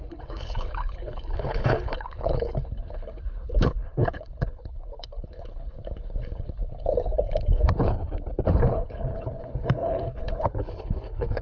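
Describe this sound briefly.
Underwater sound through an action camera's housing: water gurgling and swishing, with many scattered sharp clicks.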